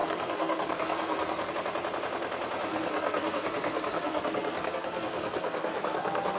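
AUSA 200 RMR minidumper's engine running as the machine drives, with a rapid, even chugging beat.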